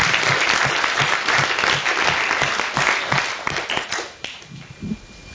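Audience applauding, many hands clapping together, then dying away about four seconds in.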